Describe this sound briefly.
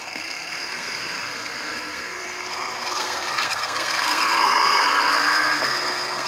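New Bright 1:10 Grave Digger RC monster truck running around a wood-chip course.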